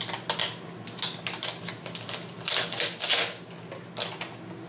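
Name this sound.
plastic packaging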